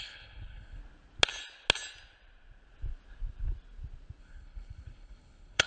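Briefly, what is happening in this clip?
Handgun shots.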